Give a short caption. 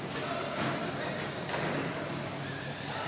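Several 1/10-scale electric RC short course trucks racing in a large hall: motor whines rise and fall as they accelerate and brake, over tyre noise, with occasional short knocks.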